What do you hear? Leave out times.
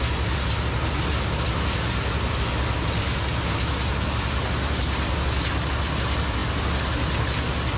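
Combine harvester running steadily: a deep engine drone with a dense, even hiss over it.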